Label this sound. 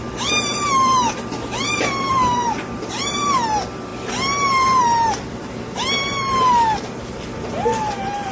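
kitten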